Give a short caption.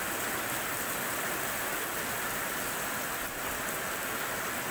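Heavy rain falling steadily on a paved street, an even, unbroken hiss of the downpour.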